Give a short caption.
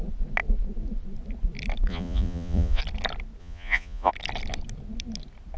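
GoPro in a waterproof housing, fixed to a fishing magnet, knocking and scraping against a well's tube casing as it is lowered on a rope, heard muffled through the housing as a low rumble with many irregular knocks.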